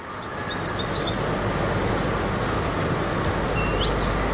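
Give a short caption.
Urban street ambience.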